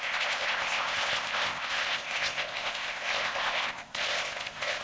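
Food packaging crinkling and rustling as it is handled, in uneven swells with a short pause about four seconds in, over a faint steady hum.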